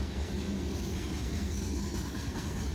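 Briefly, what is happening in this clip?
Freight cars of a Union Pacific mixed freight train rolling past at speed, a loud steady rumble of steel wheels on the rails.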